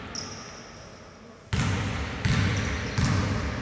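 Basketball dribbled on a hardwood gym floor by a shooter at the free-throw line before the shot: four bounces about three-quarters of a second apart, starting a little under two seconds in, each echoing in the large hall.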